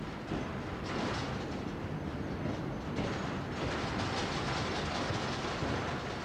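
A train running on the rails: a steady, continuous rumble of the wagons under way.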